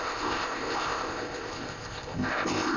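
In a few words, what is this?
water splash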